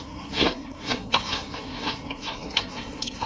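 A person biting into and chewing a crisp prawn cracker: a run of faint, irregular crunches close to the microphone.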